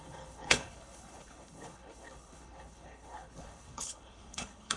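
A metal spoon stirring liquid in a stainless steel pot, with a sharp clink against the pot about half a second in and a few fainter clinks later.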